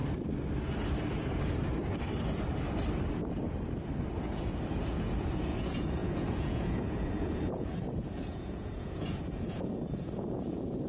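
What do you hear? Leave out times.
Long freight train of empty cement boxcars rolling slowly past: a steady rumble of steel wheels on rail with repeated clattering and clicking as the wheels cross the rail joints.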